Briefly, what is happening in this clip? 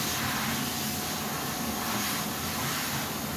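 PHS Airstream Vitesse hand dryer starting with a quick rising whine and running loudly, its motor tone steady over a rush of air.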